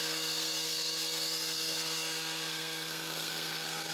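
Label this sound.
cut-off saw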